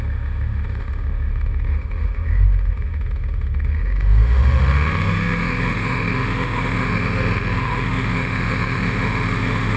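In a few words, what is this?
paramotor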